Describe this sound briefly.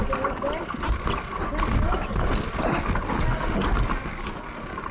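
A 2019 YT Capra mountain bike riding fast down a rough dirt and rock trail: tyres on dirt, frame and chain rattling over roots and rocks, and wind rushing on the microphone.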